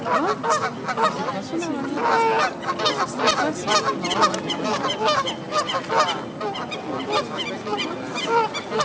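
A flock of Canada geese honking, many short calls overlapping without a break.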